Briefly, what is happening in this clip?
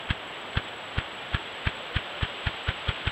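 Male ruffed grouse drumming on a log.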